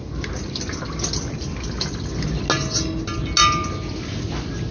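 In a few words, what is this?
pouring water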